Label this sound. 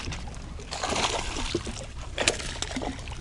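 fish splash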